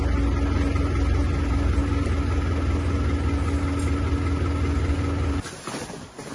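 A heavy engine running at a steady idle, a deep rumble with a constant hum over it. About five and a half seconds in it cuts off abruptly, leaving faint knocks and clatter.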